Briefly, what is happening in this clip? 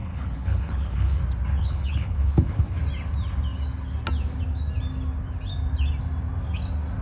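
Birds chirping repeatedly in short calls, over a low steady rumble with a few sharp knocks.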